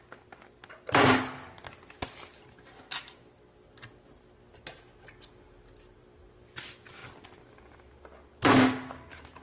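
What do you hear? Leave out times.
Micron America MIC-02 electric grommet press punching and setting self-piercing grommets and washers (#4 and #3) into strap webbing.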